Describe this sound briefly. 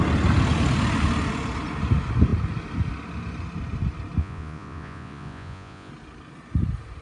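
Wind rumbling and buffeting on the microphone.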